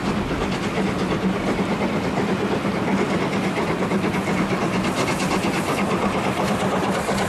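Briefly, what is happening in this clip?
A train approaching at speed: a steady hum.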